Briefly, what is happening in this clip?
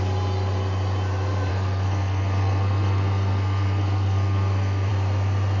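Bobcat MT100 mini track loader's engine running steadily with a deep hum, while the machine lifts and carries a firewood-filled IBC tote cage.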